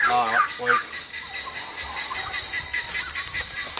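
A domestic fowl gives one loud, wavering, pitched call lasting under a second, starting just after the start, followed by fainter scattered poultry calls.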